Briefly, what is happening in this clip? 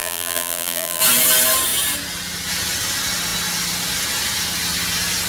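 Corded grinder with an abrasive cutting wheel cutting through a steel bearing bracket spot-welded to a blower housing. The motor runs free.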